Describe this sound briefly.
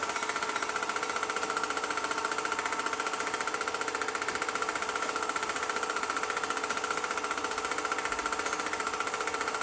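Film projector running: a steady, rapid mechanical clatter with a constant whine, unchanged throughout.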